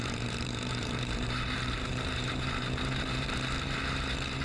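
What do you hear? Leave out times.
BMW R nineT's boxer twin engine running steadily at highway cruising speed, its note holding an even pitch, with wind rushing over the helmet-mounted microphone.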